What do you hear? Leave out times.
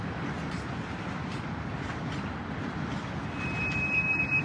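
Freight cars rolling slowly past: a steady rumble of steel wheels on rails.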